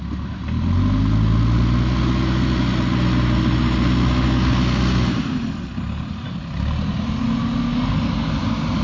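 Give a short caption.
JCB 3DX backhoe loader's diesel engine working under load.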